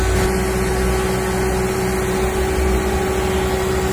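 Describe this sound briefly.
Mobile crane's diesel engine running steadily while hoisting a load.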